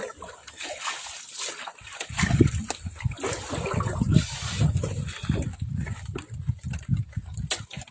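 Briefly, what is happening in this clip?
Sea water sloshing and slapping against the hull of a small wooden boat, in uneven surges with scattered knocks.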